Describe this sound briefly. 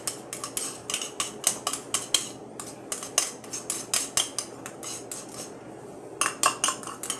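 Wire potato masher mashing boiled potatoes in a plastic bowl: quick, irregular clicks and knocks of the metal masher against the bowl, with a couple of short pauses in the later part.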